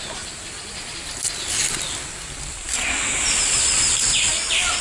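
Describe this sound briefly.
A rooster crowing.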